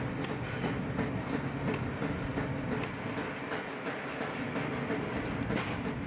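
Large hand shears cutting thin stainless steel sheet, with sharp clicks every half second to a second as the blades close. Behind it runs the steady hum and clatter of workshop machinery.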